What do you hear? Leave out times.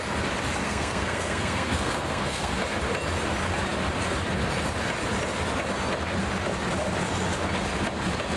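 Freight train of coal gondola cars rolling past close by: steady, loud noise of steel wheels on the rails.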